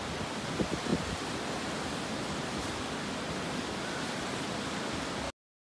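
River water rushing, a steady even hiss of flowing water that cuts off suddenly near the end.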